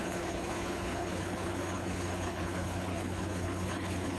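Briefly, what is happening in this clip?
Caterpillar D9T crawler dozer's diesel engine running steadily under load.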